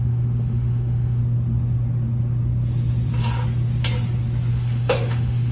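Cooked ground beef being scraped from a skillet into a Dutch oven: faint sizzling over a steady low hum, a soft scrape about three seconds in, and two sharp taps of a utensil against the pan near the end.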